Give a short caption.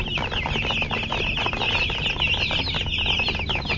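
A flock of baby chicks peeping nonstop, many high, short chirps overlapping into a continuous chorus.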